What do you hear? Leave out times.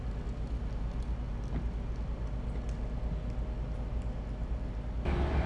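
Low, steady rumble of machinery and street noise.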